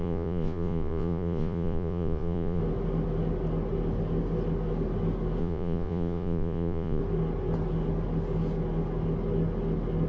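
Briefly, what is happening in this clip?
A steady machine hum with a few faint light clicks.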